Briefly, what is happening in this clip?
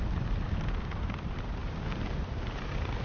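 Wind rushing over a helmet-mounted camera's microphone under an open parachute.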